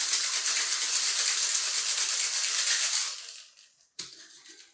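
Ice rattling hard inside a gold metal two-tin cocktail shaker being shaken, for about four seconds, then fading as the shaking stops. A knock follows, then a short thud near the end as the tins are pulled apart.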